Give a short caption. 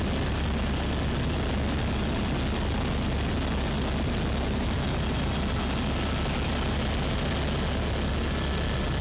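Helicopter engine and rotor noise heard inside the cabin in flight: a loud, steady drone with a strong low rumble.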